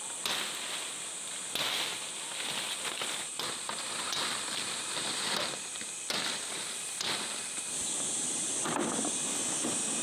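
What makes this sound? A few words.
tool strikes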